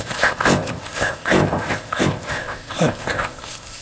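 A series of about five sharp metallic knocks and clunks, roughly one every three-quarters of a second, from the engine of an old riding lawn mower as it is handled at the top of the engine.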